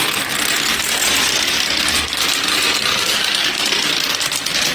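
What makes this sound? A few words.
rattle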